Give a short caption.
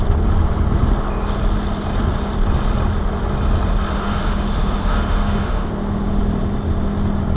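Suzuki Smash 115 motorcycle's small single-cylinder four-stroke engine running steadily while riding, with road and wind noise.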